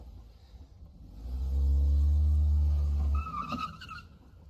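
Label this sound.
car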